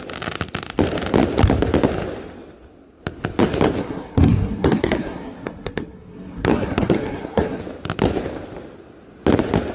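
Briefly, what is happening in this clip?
A fireworks display going off in quick volleys of bangs and crackling, with short lulls between them.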